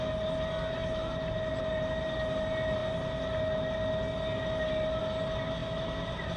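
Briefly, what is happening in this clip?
Deutz-Fahr 7250 tractor running steadily under load while pulling a plough, with an engine drone and a high whine held on one pitch.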